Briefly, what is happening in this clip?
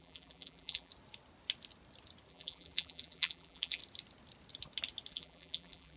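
Thin stream of water from a stone fountain's pipe spout splashing into its basin: an irregular patter of small drips and splashes.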